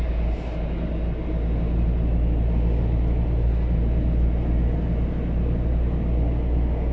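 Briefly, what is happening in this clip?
The biogas Scania P280 truck's engine runs steadily at motorway speed with road rumble, heard inside the cab.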